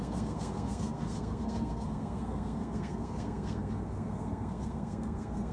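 A hand rubbing a Shiba Inu's belly fur, making a faint, irregular scratchy brushing, over a steady low hum.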